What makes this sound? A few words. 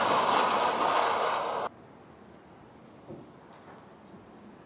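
steering column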